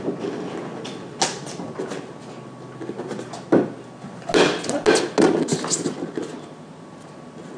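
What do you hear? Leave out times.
Flat plastic soccer ball being kicked and bouncing on a hard floor: a string of sharp, irregular smacks, a few close together, with quieter gaps between the tries.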